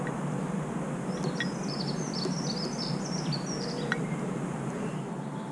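A small songbird twittering in the background, a run of quick high chirps from about one to three and a half seconds in, over a steady low outdoor hum. A few light taps, from a crow pecking food out of a plastic tray.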